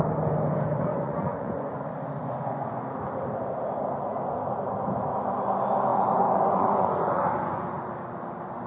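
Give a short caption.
Steady road traffic and engine noise, with a low engine hum, heard at the roadside.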